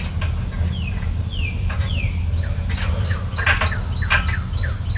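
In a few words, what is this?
bird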